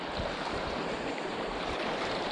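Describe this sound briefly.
Wind buffeting the microphone over shallow sea water washing across a reef flat, steady throughout.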